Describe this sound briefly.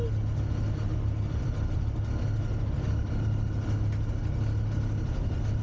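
Class 31 diesel-electric locomotive's English Electric V12 engine running steadily under way, heard inside the cab as an even, deep drone.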